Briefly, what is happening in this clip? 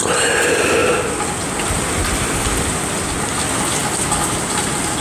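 Steady rain falling during a thunderstorm, an even hiss.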